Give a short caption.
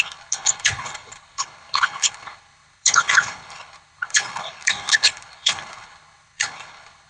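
Close-miked eating sounds.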